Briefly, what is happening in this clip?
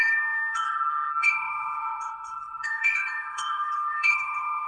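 Wind chimes struck at irregular moments, several clear tones ringing on and overlapping.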